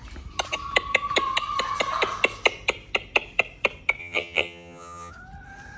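Free-range chickens at feeding time: a quick run of sharp taps, about four a second, lasting some four seconds. A long, steady high-pitched call runs under the first half of the taps, and a short gliding call comes near the end.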